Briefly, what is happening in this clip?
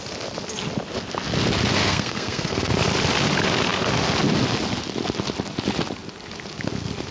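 Dry leaves and twigs crackling and rustling as someone pushes through dense brush on foot, with many small snaps.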